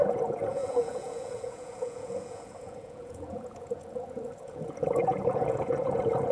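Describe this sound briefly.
Scuba diver breathing through a regulator underwater.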